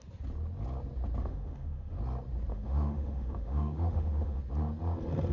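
Ford Mondeo 2.0 EcoBoost turbocharged four-cylinder revved in repeated short blips through a tuned exhaust, its vacuum-operated exhaust valve open in the loud mode. The sound fades in from silence at the start.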